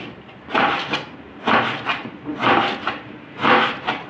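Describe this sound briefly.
Kitchen knife chopping peeled eggplant into small cubes on a plastic cutting board.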